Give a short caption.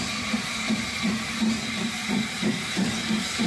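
Small steam tank locomotive working towards the listener: steam hissing.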